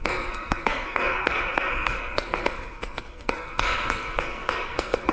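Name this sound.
clicks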